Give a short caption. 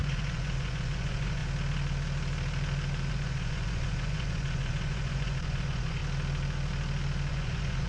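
Ford XR6 Turbo's 4.0-litre turbocharged inline-six running steadily.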